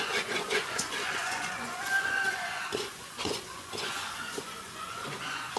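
A metal ladle stirring and scraping shredded fish in a metal wok as it is dry-roasted into fish floss (ruốc cá), with sharp metal clinks against the pan about every two to three seconds.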